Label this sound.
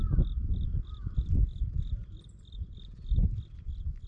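insect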